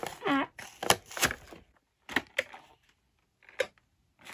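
A cardboard-and-plastic collector box being handled: a few scattered sharp clicks and taps with quiet gaps between them, and a louder rustle near the end.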